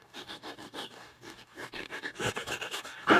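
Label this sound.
scratching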